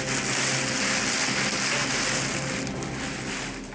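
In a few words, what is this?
dog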